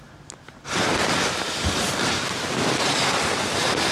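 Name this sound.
bedding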